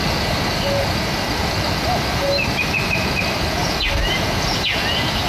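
Birds singing over the steady murmur of a river: a songbird's quick chirps and sharp falling notes come in about halfway through, and a faint low two-note call repeats in the background. There are two brief low bumps near the middle and at the end.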